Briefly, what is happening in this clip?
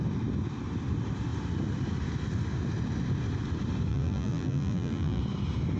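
Sany SY140 excavator's diesel engine running steadily under load as it digs and swings, a continuous low rumble.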